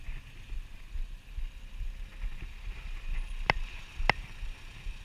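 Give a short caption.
Riding a city bicycle over a rough street: a steady low rumble of wind and road noise, with sharp rattling clicks from the bike over bumps.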